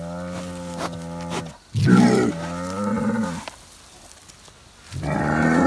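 Jersey bulls bellowing: three long, low moos. The first is steady for about two seconds, a louder one follows at once, and a third begins near the end.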